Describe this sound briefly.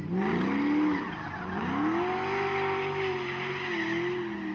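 600 bhp Nissan drift car sliding: its engine revs rise and fall in several sweeps as the throttle is worked.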